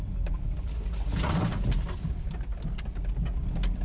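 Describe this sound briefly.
Cabin sound of a Toyota Land Cruiser KZJ78's 3.0-litre 1KZ-TE turbo diesel running at low speed over a rough dirt track, the engine note rising and falling. Scattered knocks and rattles from the body and suspension.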